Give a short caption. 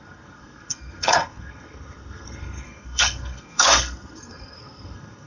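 Hand tools on a 260 tractor's turbocharger fittings while the turbo is being unbolted: a spanner clicking on metal, about five separate sharp clinks.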